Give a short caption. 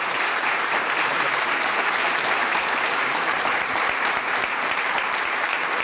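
Audience applauding: a long, steady round of clapping that breaks out suddenly and holds at one level.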